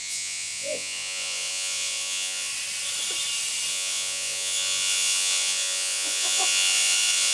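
Makita 18 V cordless grass trimmer running at speed with a steady high-pitched electric whine as its head cuts through grass, getting louder about four and a half seconds in.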